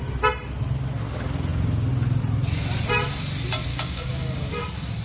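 A hot iron tava sizzles, with a sudden hiss starting about halfway through as liquid hits the griddle and sends up steam around a kulcha. Steady traffic rumble runs underneath, with short car-horn toots about half a second in and about three seconds in.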